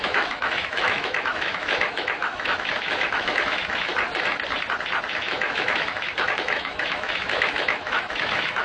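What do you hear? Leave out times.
Audience applauding.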